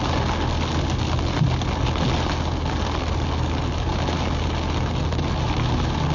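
Heavy rain pattering on a car's windshield and roof, heard from inside the cabin, over the steady low hum of the car idling in traffic. A single short knock about one and a half seconds in.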